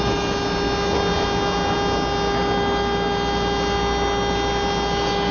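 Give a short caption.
Interior running sound of a Hawker Siddeley H5 subway car.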